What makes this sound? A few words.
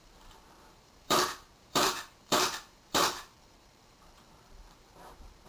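airsoft gun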